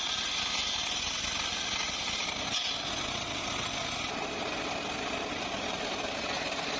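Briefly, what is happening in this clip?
Homemade engine-driven circular sawmill running and ripping logs lengthwise. A steady machine drone carries a high blade whine that changes a few times as cuts start and finish.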